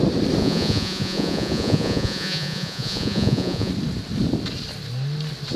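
Wind buffeting the microphone of a goggle-mounted action camera, with snow hissing and scraping under the rider gliding over groomed snow. The rush eases briefly about five seconds in as the rider slows, then picks up again.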